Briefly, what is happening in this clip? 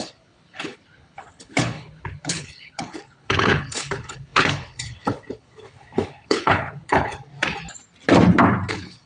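Shovels thunking and scraping in loose sand, with workers' voices talking over them.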